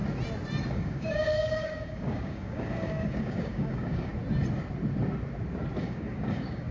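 Passenger coaches of a heritage train rolling slowly along the track, a steady low rumble with wheel clatter. About one and a half seconds in comes one short, steady whistle blast, with a fainter, shorter one about a second later.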